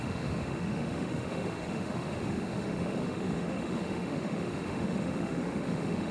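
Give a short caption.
Four-wheeler (ATV) engine running steadily at riding speed, with a dense low rumble from travelling across lake ice.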